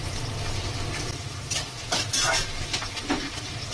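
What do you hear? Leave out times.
Sliced onions sizzling in oil in an aluminium kadai.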